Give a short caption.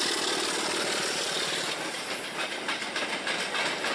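A diesel locomotive hauling a train of freight wagons passes close by with its engine running.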